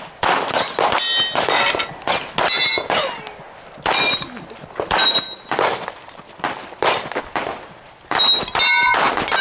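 Rapid gunshots, each followed by the clang and ring of a steel target plate being hit. The shots come in quick strings with short pauses between them.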